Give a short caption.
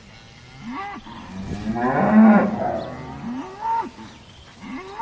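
Holstein dairy cows mooing.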